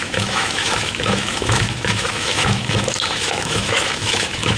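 Gloved hands kneading raw ground beef with jalapeños and cheese in a plastic bowl: irregular wet squishing and rubbing of disposable plastic gloves.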